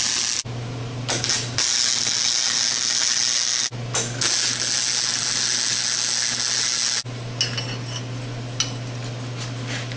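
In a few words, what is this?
welder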